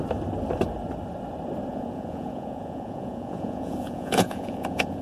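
Steady low rumble of a car heard from inside the cabin while it sits in traffic, with a few short knocks, the loudest about four seconds in.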